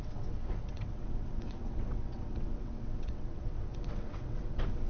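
Computer mouse clicking a number of times at irregular intervals, some clicks in quick pairs, as drawing styles are picked from a software dropdown, over a steady low hum.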